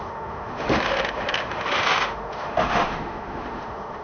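A single sharp crack of paintball fire right at the start, followed by a few short bursts of scuffing and dull knocks.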